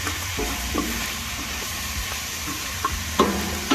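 Chopped onions and red pepper sizzling in rendered meat fat in a hot steel disco pan while a wooden spoon stirs them. The spoon scrapes and knocks against the steel a few times, most sharply near the end.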